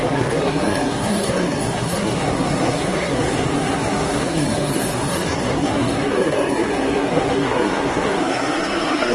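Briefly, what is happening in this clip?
An MBTA Red Line subway train runs along the station platform.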